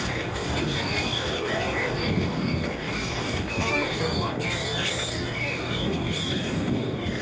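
A flock of gulls calling, many short overlapping calls throughout, over a steady low background noise.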